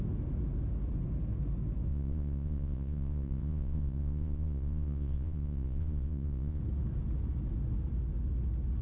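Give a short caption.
Boeing 737 jet airliner heard from inside the cabin during takeoff: a loud, steady, low rumble of engines and airflow.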